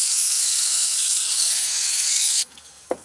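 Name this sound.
cardboard rubbing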